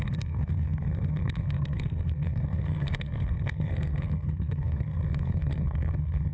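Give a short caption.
Loud, steady low rumble of wind buffeting the microphone and mountain-bike tyres rolling over loose gravel during a fast descent, with faint crunches and ticks from the stones.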